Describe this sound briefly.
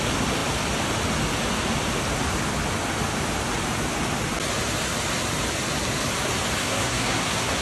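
Steady rush of falling water from Aira Beck's cascades and the 20-metre Aira Force waterfall, an even noise with no breaks, its tone shifting slightly a few times.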